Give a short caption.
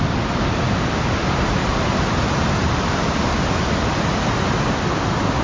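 Ocean surf breaking over a coral reef flat and washing up a sand beach: a steady, even rush of noise.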